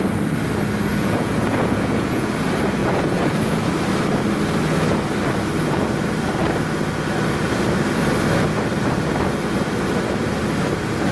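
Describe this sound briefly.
Motor launch under way: its engine runs steadily as a low drone, mixed with the rush of the wake and wind buffeting the microphone.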